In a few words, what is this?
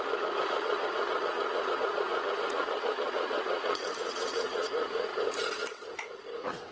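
ceiling fan motor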